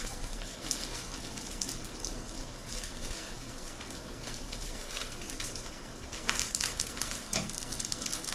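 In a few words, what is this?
frying dumplings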